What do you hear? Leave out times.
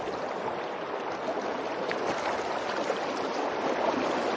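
Muddy floodwater rushing over a wide gravel riverbed.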